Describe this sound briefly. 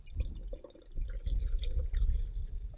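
Runny egg-powder omelette mixture poured from a plastic bottle into a stainless steel pot, splashing and dripping.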